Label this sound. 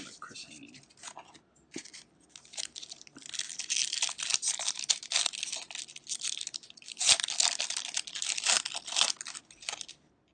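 card pack wrapper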